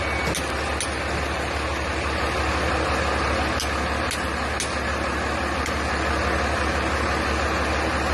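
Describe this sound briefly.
Wheeled excavator's engine idling steadily with a strong low hum.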